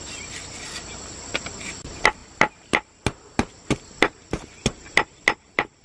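Even, rhythmic chopping on a wooden board, about three strokes a second, starting about two seconds in. Before it, a faint steady insect chorus.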